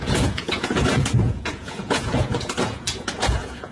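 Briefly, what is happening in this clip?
A cat scrabbling at an open kitchen cabinet from atop a microwave: scattered knocks and taps of claws and the cabinet door.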